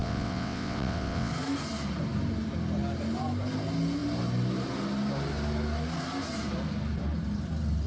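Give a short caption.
Porsche 911 2.0's air-cooled Typ 901/01 flat-six running on the spot.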